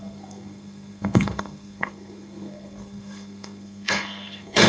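A few sharp taps and clicks of small objects being handled and set down on a wooden tabletop: one about a second in, then two close together near the end, the last the loudest.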